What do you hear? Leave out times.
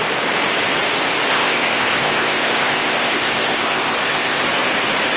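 Large waterfall pouring into a rocky pool: a loud, steady rush of falling water that holds at one level without a break.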